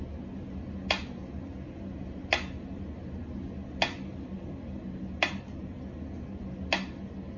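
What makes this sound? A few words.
metronome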